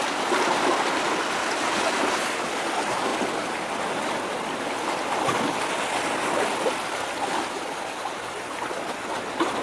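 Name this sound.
waves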